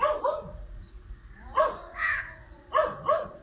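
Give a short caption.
Two domestic cats, a grey tabby and a ginger, caterwauling at each other in a territorial standoff.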